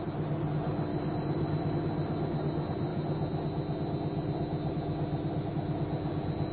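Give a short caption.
Panasonic front-loading washing machine running with water swishing in the turning drum, a steady motor whine and a pulsing beat.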